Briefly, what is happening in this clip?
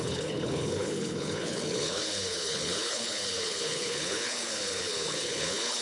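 Small two-stroke Jawa moped engine running through its dented original exhaust.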